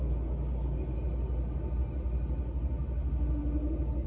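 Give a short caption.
An Odakyu 60000-series MSE Romancecar electric train heard from inside the passenger cabin as it runs through a subway tunnel: a steady low rumble of wheels and running gear.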